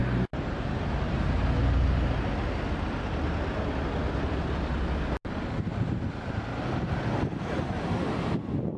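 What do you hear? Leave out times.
City street traffic: a steady wash of passing cars and engines.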